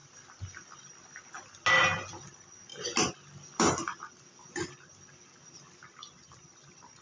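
Steel ladle knocking against a metal saucepan while stirring agar agar in hot water: four clanks with a short ring, the first, about one and a half seconds in, the loudest.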